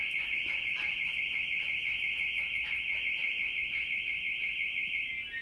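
Car alarm siren sounding: a loud, rapid warbling tone that switches to a different stepping tone pattern near the end.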